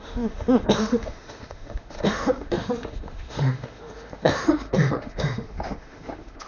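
A young man coughing in several short fits, with breathy pauses between them.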